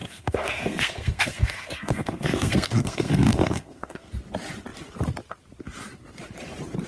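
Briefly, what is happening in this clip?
Handling noise from a phone camera being moved and set in place.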